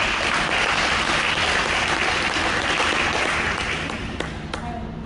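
Audience applauding: clapping that starts suddenly, holds for about four seconds, then thins out to a few last separate claps and dies away.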